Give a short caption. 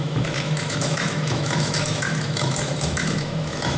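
Typing on a computer keyboard: rapid, irregular key clicks over a steady low hum.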